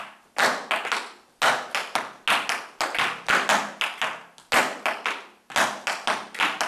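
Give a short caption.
Tap shoes striking a hard studio floor: a tap dancer's steps in short phrases of quick, sharp taps, with brief pauses between phrases.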